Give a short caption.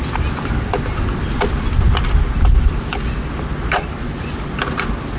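Small irregular metallic clicks and ticks of a T20 Torx screwdriver backing screws out of an e-bike's battery plate.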